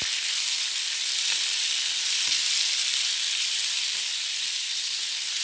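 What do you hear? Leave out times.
Oysters frying with onion, tomato and green pepper in a metal pan, a steady sizzle. A wooden spatula stirs the pan, knocking against it a few times.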